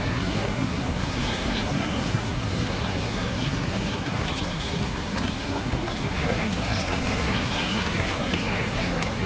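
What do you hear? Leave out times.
Open shoreline ambience: a steady low wash of wind and water.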